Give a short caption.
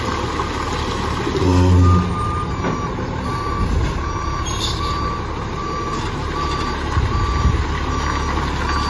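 CCC Labrie Expert split-body garbage truck running, with clanks and hydraulic noise as a cart is tipped into the hopper.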